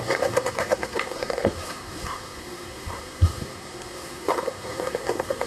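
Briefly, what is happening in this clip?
A screwdriver turning the small screws of a switch faceplate into place, with scattered clicks and short scratchy scrapes of metal on the plate.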